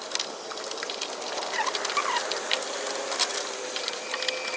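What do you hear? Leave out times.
Scattered light clicks, taps and rattles of small hard objects being handled.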